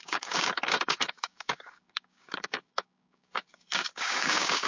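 A sheet of paper being folded and creased by hand: irregular crinkling and crackling with short pauses, the densest rustle near the end.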